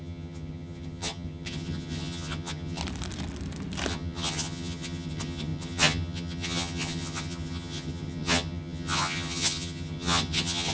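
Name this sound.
slime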